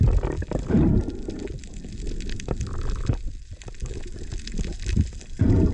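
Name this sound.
underwater water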